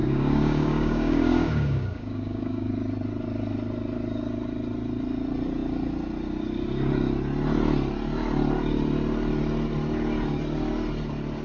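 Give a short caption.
Honda 400EX ATV's single-cylinder four-stroke engine running as it is ridden slowly over rough dirt trail, the engine note rising and falling with the throttle, with a couple of brief swells in pitch.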